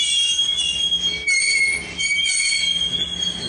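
Freight cars rolling past close by, their steel wheels squealing against the rails in several high, steady tones over the low rumble of the train. The squeal is loudest about one and a half seconds in.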